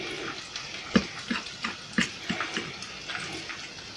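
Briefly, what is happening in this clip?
Breaded chicken pieces frying in a pan of oil.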